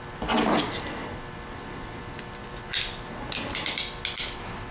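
Ratcheting crimping tool crimping a male spade terminal onto a wire: one sharp click, then a quick run of ratchet clicks over about a second as the jaws close on the terminal. A short rustle of handling comes about half a second in.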